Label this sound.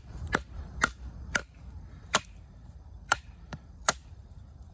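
knife batoning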